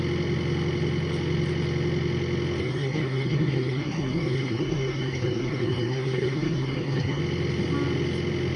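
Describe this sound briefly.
Amel Santorin 46 sailing yacht's inboard engine running steadily under way, a constant hum with several steady tones.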